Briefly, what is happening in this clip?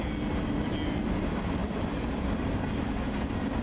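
Freight train of tank cars and other freight cars rolling past close by: steady wheel and rail rumble with clickety-clack over rail joints and a faint wheel squeal now and then.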